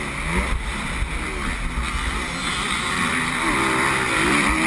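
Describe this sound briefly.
Motocross bike engine revving hard, its pitch rising again and again as it accelerates along the track. It is heard on board over a constant low rumble of wind on the microphone.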